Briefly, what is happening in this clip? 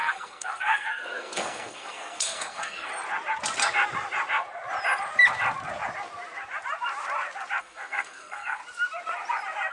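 Three-month-old podenco puppies barking and calling almost continuously while they play.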